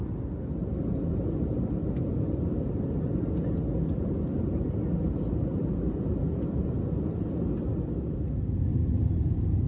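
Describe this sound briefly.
Cabin noise of an Airbus A320neo landing: a steady low rumble of jet engines and airflow, heard from a window seat.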